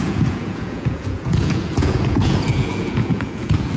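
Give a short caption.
Futsal balls being kicked and bouncing on a wooden sports-hall floor, with thuds of a goalkeeper diving and landing, and a few short high squeaks.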